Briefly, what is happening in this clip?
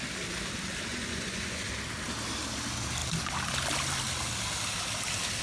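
Open-water ambience beside a boat.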